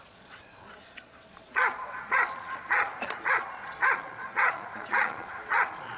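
A black German Shepherd barking steadily at a helper standing still in front of it. These are the guarding barks of the IPO protection work after the dog has released the sleeve. The barking starts about two seconds in, with about ten sharp barks at an even pace of roughly two a second.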